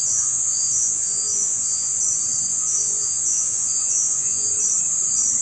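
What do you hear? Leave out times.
Steady high-pitched insect chorus.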